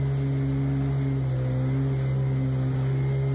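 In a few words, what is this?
jet ski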